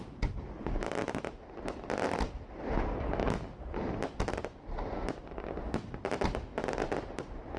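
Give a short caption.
Fireworks display: a continuous barrage of aerial shell bursts and crackle.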